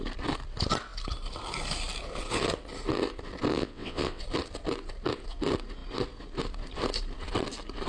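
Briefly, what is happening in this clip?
Crushed ice being chewed close to the microphone: a dense, continuous run of crisp crackling crunches. A metal spoon scrapes and digs into the crushed ice in a steel tray now and then.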